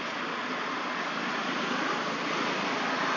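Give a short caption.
Steady outdoor background noise: an even hiss with no distinct calls, knocks or voices.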